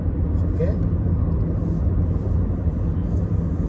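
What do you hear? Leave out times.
Steady low rumble of road and engine noise inside a moving car's cabin.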